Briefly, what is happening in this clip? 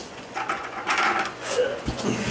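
Sharp knocks and clunks of containers being handled.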